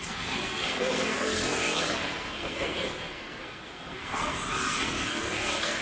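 Street traffic: motor vehicles passing close by, one swelling up about half a second in and another about four and a half seconds in.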